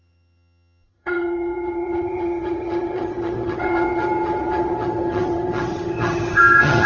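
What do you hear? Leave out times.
Large clock-tower bell struck and left to ring and hum.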